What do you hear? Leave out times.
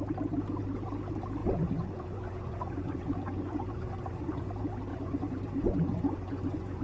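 Fish tank bubbler: air bubbles rising and bursting in aquarium water in a continuous, steady burble over a low hum.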